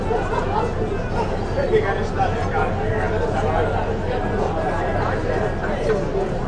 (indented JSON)
{
  "title": "from/behind window, Novigrad, Croatia - summer morning, trumpet",
  "date": "2015-07-18 11:21:00",
  "description": "high summer, bright lights ... below the window murmur of people at the cafe and restaurant, trumpet comes from one of the sealing boats",
  "latitude": "45.32",
  "longitude": "13.56",
  "timezone": "Europe/Zagreb"
}